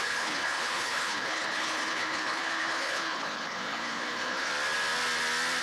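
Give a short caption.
Honda CRF250R's single-cylinder four-stroke engine running under way on a dirt track, with wind noise.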